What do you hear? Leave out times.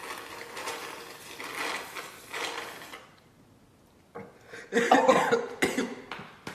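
Slurping through a plastic straw, sucking leftover hot wing sauce from the bottom of a plastic container.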